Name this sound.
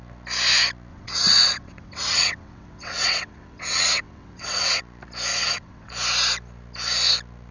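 owl chick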